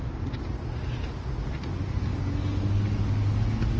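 Low hum of a motor vehicle's engine, growing louder in the second half, with a few faint clicks.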